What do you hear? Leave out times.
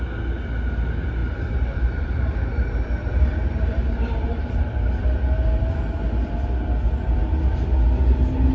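Interior running sound of a JR E233-5000 series electric train pulling away and accelerating. The traction motors' whine rises slowly in pitch over a steady low rumble of wheels on rails, growing louder as the train gains speed.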